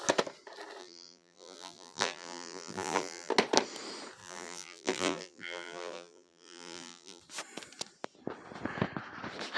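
Plastic VHS clamshell cases being handled: a string of sharp clicks and knocks as the cases are opened, shut and moved about, with rubbing and scraping of plastic between them. Near the end comes a louder rushing noise lasting about a second.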